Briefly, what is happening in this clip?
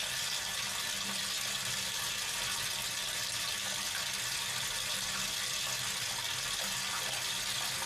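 Bathtub faucet running at a steady flow, the water pouring with an even, unchanging rush.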